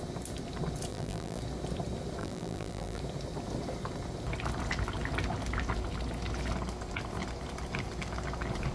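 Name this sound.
simmering sauce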